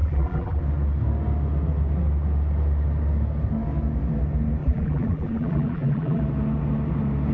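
Military cargo truck engines running steadily as a convoy drives, a continuous deep drone with a steady hum.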